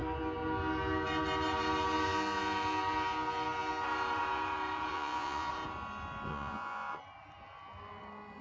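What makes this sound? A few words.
fire engine siren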